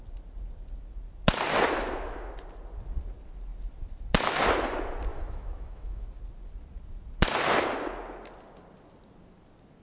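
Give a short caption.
Ruger Security Six revolver firing .357 Magnum rounds.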